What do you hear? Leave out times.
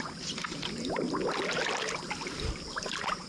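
Footsteps wading through shallow water.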